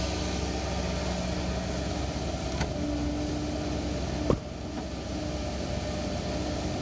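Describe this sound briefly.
Kobelco hydraulic excavator's diesel engine running steadily as it digs and swings.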